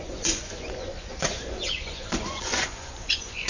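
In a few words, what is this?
garden hoe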